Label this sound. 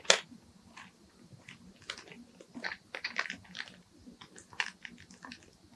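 plastic wrapper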